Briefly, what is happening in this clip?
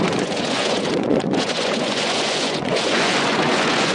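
Steady rush of wind buffeting the microphone at the side window of an off-road vehicle driving across desert sand, with the vehicle's running noise underneath.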